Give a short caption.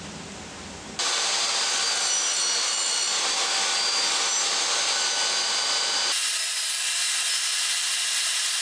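Table saw running with a quarter-inch blade, cutting cross grooves into a mahogany workpiece pushed through on a crosscut sled.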